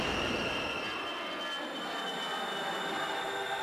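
A loud explosion's roar slowly dying away after a sudden blast, with a thin steady high whine running through it.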